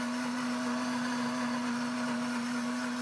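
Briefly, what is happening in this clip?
Pampered Chef Deluxe blender motor running steadily on its grind program, grinding roasted hazelnuts into a thick, creamy nut paste.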